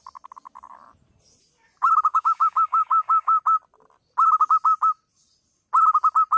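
Zebra dove (perkutut) cooing: a fast rattling trill for about two seconds, then three runs of quick staccato coos, about seven a second, the first run the longest.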